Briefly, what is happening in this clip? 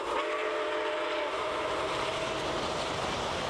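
A passenger train rolls past, its cars making a steady loud rumble and clatter over the rails.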